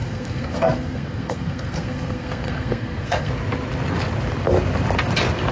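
Brush and twigs cracking and snapping as a Toyota 4Runner creeps through roadside growth at a crawl, with a low steady rumble beneath. There are a few separate sharp cracks, the loudest about four seconds in.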